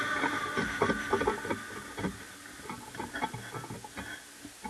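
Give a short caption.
An electric-locomotive-hauled passenger train passing and running away.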